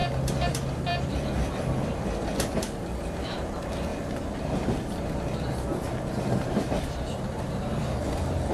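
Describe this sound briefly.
A diesel multiple unit running, heard from inside the carriage: a steady rumble and a deep engine hum, with clicks of the wheels over rail joints.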